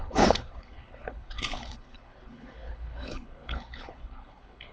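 Crunchy bites and chewing of fried dynamite chili rolls, close to the microphone: two loud crunches in the first two seconds, then softer, scattered chewing crunches.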